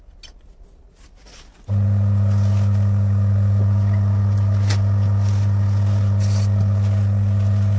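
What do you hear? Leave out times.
A few faint clicks.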